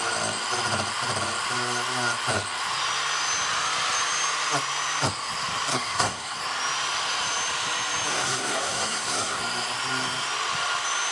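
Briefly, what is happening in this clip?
Handheld power tool running under varying load as it is worked into rotted log wood.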